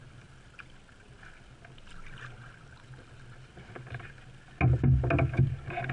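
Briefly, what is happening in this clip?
Sea kayak paddling: irregular paddle splashes and water lapping at the hull, heard from the front deck of the kayak.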